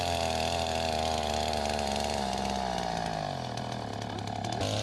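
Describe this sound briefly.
Gasoline two-stroke chainsaw running at high speed as it cuts into a tree trunk.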